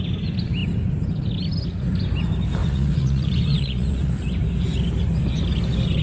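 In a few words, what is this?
birds and insects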